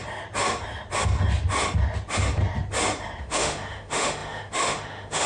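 A woman doing breath of fire: short, forceful exhalations through the nose in a steady rhythm, about two a second. Low bumps come in with a few of the strokes about one and a half to two and a half seconds in.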